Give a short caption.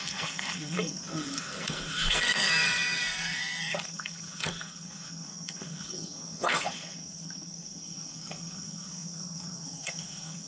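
Shimano Antares DC baitcasting reel making a cast.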